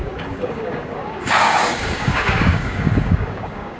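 A sharp hiss of compressed air from a standing red Jungfraubahn electric train, about one and a half seconds in and lasting about half a second. Voices murmur in the background.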